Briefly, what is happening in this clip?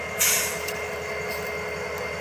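Diesel-electric locomotives running.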